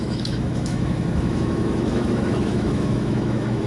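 Laundry machine running, a steady low hum.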